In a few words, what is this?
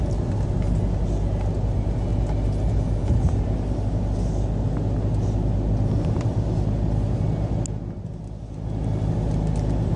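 car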